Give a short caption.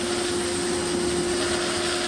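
Oliver bandsaw resawing a thick blank of dense live oak into veneers: a steady running hum with the blade cutting slowly through the wood.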